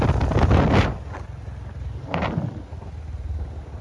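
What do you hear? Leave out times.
Royal Enfield Bullet 350 J-series single-cylinder engine running through a short-bottle 'Mini Punjab' aftermarket silencer while riding at speed, with loud wind rush.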